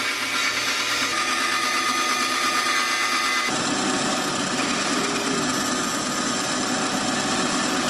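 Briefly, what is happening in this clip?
Bandsaw running and its blade cutting slowly through a wooden board to cut a lap-joint tenon.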